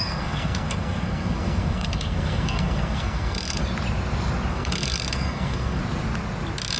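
Fishing reel's clicker ratcheting in short spells as line goes out behind a live bait: a few brief clicks at first, then three louder runs of about half a second each in the second half. Under it is a steady low rumble.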